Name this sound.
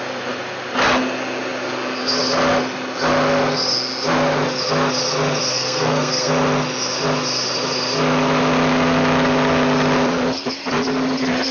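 router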